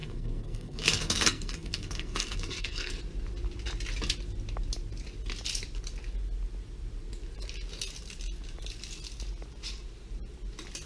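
Footsteps crunching and scuffing over debris (broken glass, peeled paint chips and scattered paper) on a floor, in irregular bursts, the loudest about a second in.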